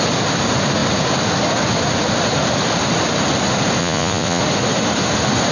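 Muddy floodwater pouring over a dam's overflowing spillway: a loud, steady, unbroken rush of water.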